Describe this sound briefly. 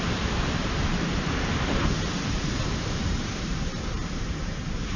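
Steady rushing noise of ocean surf on a beach, with a low rumble underneath.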